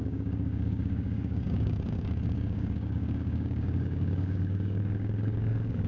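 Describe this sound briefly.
Harley-Davidson motorcycle's V-twin engine running steadily under way.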